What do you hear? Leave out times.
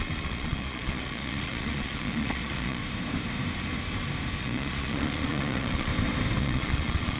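A vehicle driving along a highway: steady rumble of road and engine noise, with faint engine tones drifting slowly up and down in pitch.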